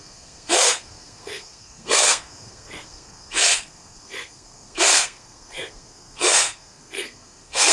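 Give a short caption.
A person doing forceful, rhythmic yoga breathing.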